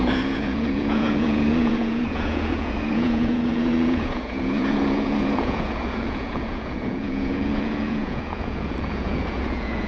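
Adventure motorcycle engine running on a rough gravel track, its note swelling and easing off every second or two as the throttle is opened and closed, over a steady rush of wind on the microphone.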